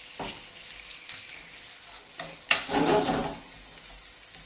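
Wooden spoon stirring and scraping chopped onion and 'nduja around a frying pan over a faint sizzle, with one longer, louder scrape about three seconds in.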